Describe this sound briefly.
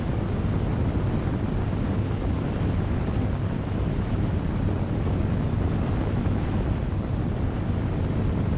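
Jabiru J160 light aircraft in level flight: the steady drone of its four-cylinder engine and propeller, with a constant low hum, buried in loud wind rushing over the microphone.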